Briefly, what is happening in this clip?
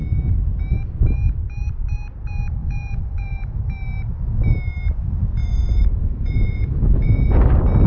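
Paragliding variometer giving its climb tone.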